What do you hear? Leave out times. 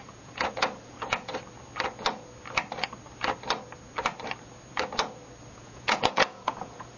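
Clicking from an IBM 14P CRT monitor's front-panel buttons being pressed. First comes a quick run of faint clicks.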